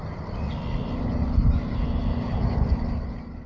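Outdoor ambience with a low steady rumble and a faint hum, with a soft low thump about one and a half seconds in; the sound fades out just before the end.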